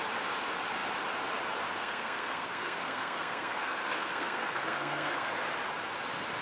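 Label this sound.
light rail train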